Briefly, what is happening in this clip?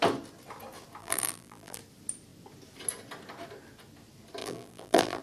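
A graphics card being worked into the PCI Express slot of a PC tower case.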